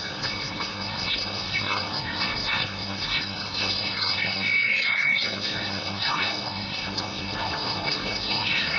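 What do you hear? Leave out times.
Wild birds calling over continuous insect chirping.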